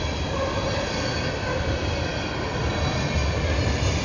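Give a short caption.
Coal train's hopper cars rolling past close by: a steady rumble of steel wheels on the rails, with high, sustained squealing tones from the wheels running under it.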